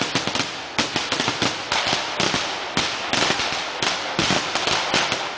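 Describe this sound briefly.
Barrage of firecrackers going off at ground level in rapid succession.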